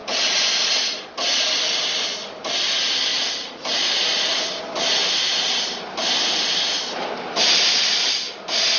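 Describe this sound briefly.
Laser cutting machine cutting aluminium sheet.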